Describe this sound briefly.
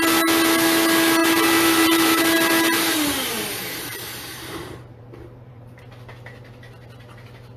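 Ninja blender motor running at full speed, chopping cauliflower into rice.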